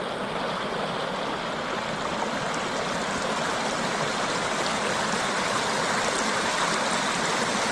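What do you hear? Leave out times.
Mountain stream rushing steadily, a full, even noise of water.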